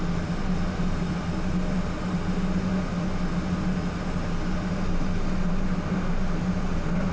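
Steady hum and rushing air in a car paint spray booth: the booth's ventilation fans running, with a spray gun hissing as it lays down base coat.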